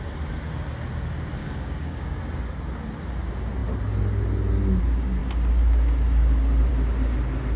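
Low, steady rumble like an engine running, growing louder from about three and a half seconds in.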